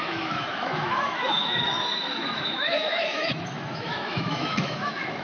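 Volleyball rally in an echoing gym: sharp smacks of hands on the ball, about three and four and a half seconds in, over players calling out and spectators talking. A short high shoe squeak on the court comes in about a second in.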